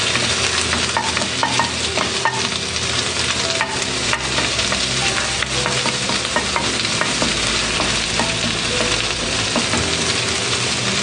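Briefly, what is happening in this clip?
Butter sizzling in a hot nonstick wok, the sizzle building and getting louder as the butter melts and foams. Frequent light taps and scrapes of a wooden spatula stirring against the pan.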